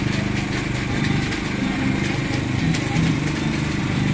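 A small engine running steadily, with faint light clicks and clinks over it.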